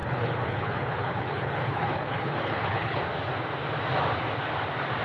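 Boeing 777-300ER's twin GE90-115B turbofans at takeoff thrust as the jet accelerates down the runway and rotates: a steady deep rumble with a faint whine above it.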